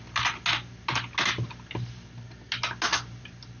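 Typing on a computer keyboard: a quick run of irregular keystroke clicks, pausing for about a second in the middle before a few more keys are struck.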